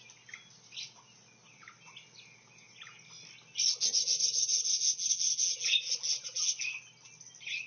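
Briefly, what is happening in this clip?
Parakeets chirping and squawking in many short, high calls.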